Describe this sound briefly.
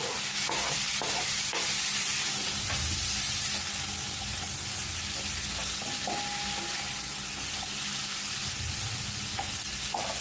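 Diced zucchini, onion and red bell pepper sizzling in oil in a frying pan, stirred with a wooden spatula.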